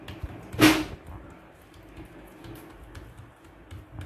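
Hands patting and pressing ragi roti dough flat on an oiled plastic sheet: faint soft pats and rustles of the sheet, with one brief, loud clink about a second in.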